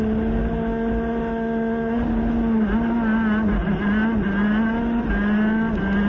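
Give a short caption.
Racing kart engine heard from onboard as the kart pulls away from the grid and accelerates, its pitch climbing and dropping back again and again as it revs through the gears and lifts for corners.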